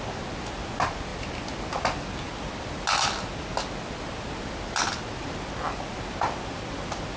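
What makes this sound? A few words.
metal panel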